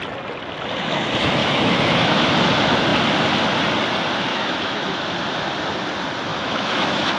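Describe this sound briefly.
Small sea waves washing in over rocks in shallow water.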